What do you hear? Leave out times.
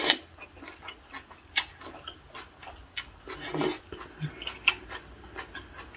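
Close-up mouth sounds of a person eating noodles in broth: soft, wet chewing and small clicks throughout.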